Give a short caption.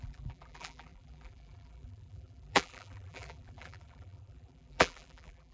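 Sledgehammer blows smashing a Harbor Breeze ceiling fan's motor housing.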